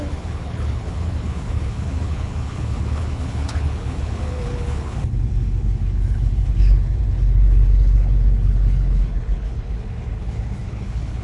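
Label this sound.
car engine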